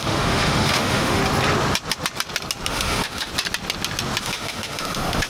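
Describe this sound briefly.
Knife chopping through watermelon onto a cutting board.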